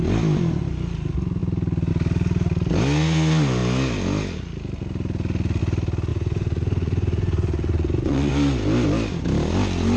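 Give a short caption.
Dirt bike engine revving up and backing off again and again as it is ridden hard along a bumpy dirt trail, heard close from the rider's helmet.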